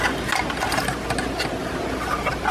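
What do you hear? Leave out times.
Light clicks and taps of the DJI Mavic Air 2 drone's plastic body being handled and turned over in the hands.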